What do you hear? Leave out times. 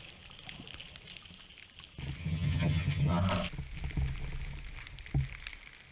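Underwater sound picked up by a camera housing mounted on a speargun.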